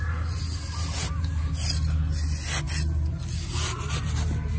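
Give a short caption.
A small hand tool scraping and cutting into garden soil to dig up a seedling, in scattered short scrapes and clicks over a steady low hum.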